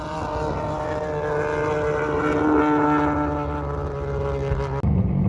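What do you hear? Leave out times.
Liberty Walk Super Silhouette S15 Silvia's four-rotor rotary engine. First comes a loud, high engine note that slowly falls in pitch.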